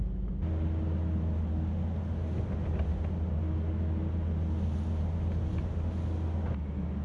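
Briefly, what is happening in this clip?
Kubota SVL75-2 compact track loader's diesel engine running steadily under work.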